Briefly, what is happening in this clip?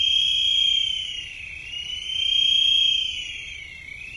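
Boatswains' calls (bosun's pipes) piping the naval salute to the flag as it is lowered.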